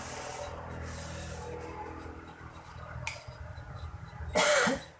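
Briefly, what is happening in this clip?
A man coughing.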